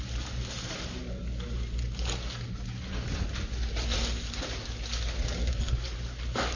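Irregular plastic rustling and crinkling as rubbish is handled and put into a bin, over a steady low hum.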